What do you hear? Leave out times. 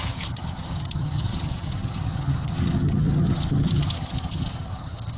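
Masking tape being peeled off a narrowboat's steel hull, a continuous uneven crackling hiss as it pulls away from the still-wet bitumen blacking.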